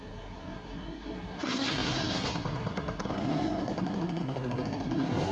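Peugeot scooter engine cranking for about two seconds, then catching suddenly and running on, with a newly fitted exhaust being checked for leaks.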